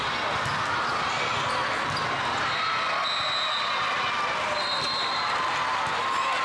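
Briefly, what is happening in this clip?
Din of a large hall full of volleyball courts: volleyballs being hit and bouncing, over many voices shouting and chattering, with a few short high-pitched tones on top.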